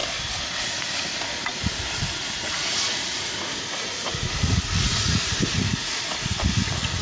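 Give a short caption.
Chopped snake meat sizzling in a pan over a wood fire, a steady hiss throughout.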